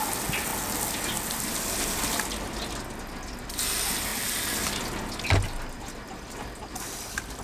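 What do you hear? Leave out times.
Garden-hose spray nozzle hissing out water in three bursts that start and stop sharply. A few sharp knocks come between the bursts as tools are set down on the wooden board.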